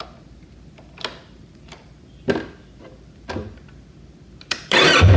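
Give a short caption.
A few faint clicks.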